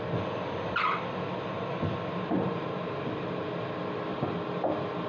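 A cloth wiping the underside of a kitchen range hood, with three short rubbing strokes against the panel, the first the loudest. A steady hum runs under it.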